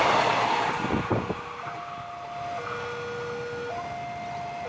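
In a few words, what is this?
train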